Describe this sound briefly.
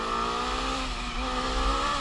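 Formula Student race car's engine heard from an onboard camera.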